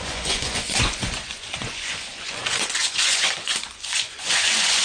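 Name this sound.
plastic wrap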